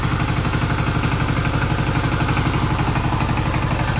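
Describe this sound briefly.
Two-wheel power tiller's single-cylinder diesel engine running steadily, a fast even chugging as the machine drives along.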